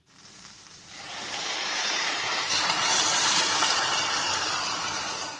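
Boiled water poured into a hot pan of fried masala and potatoes, sizzling as it hits the pan. The sizzle builds about a second in and fades away near the end.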